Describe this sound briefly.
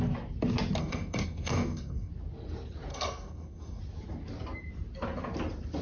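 Hand-drafting sounds: a pencil tapping and scratching on drafting paper, and a clear plastic drafting triangle clicking down against the table's straightedge.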